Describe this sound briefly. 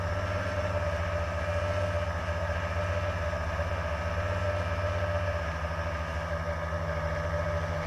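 Electric motors and propellers of a Blade radio-controlled aircraft, heard close from its onboard camera: a steady, loud buzzing whine whose pitch wavers slightly as the aircraft flies.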